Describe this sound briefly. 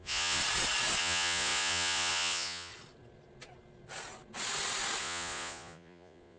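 Electric hand drill run in three short bursts.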